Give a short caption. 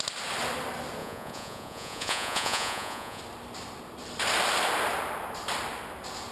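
Airsoft electric rifles firing full-auto.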